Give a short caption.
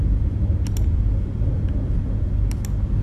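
Sharp metal clicks of a hex key working the screws under a 3D printer's extruder.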